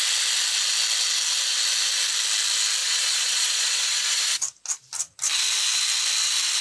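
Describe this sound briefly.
Small electric angle grinder running steadily with an abrasive disc grinding and sanding a coconut shell half.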